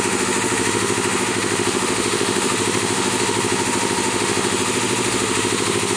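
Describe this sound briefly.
Engine of a hydraulic auger soil-drilling rig running at a steady speed, its pitch unchanged throughout.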